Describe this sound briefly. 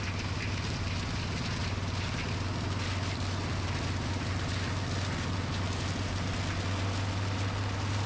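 International 1256 tractor's turbocharged diesel running steadily under load while it pulls an International 40 stalk chopper through corn stubble. An even hiss from the chopper shredding the stalks lies over the engine's low drone.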